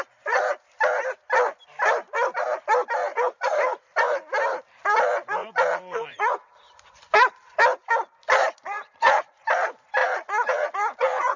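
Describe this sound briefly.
Coonhounds barking treed at the foot of a tree.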